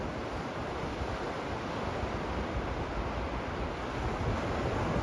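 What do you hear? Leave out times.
Ocean surf washing onto a sandy beach.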